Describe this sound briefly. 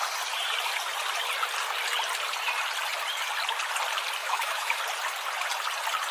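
Steady trickling of running water, a stream's continuous splashing and dribbling.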